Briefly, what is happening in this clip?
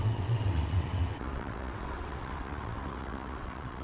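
Light-rail tram running on street tracks.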